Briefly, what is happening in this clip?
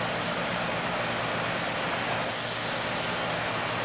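Industrial vacuum-forming thermoformer running: a steady loud machine hum and drone, broken by about eight short, sharp hisses of air as the press cycles.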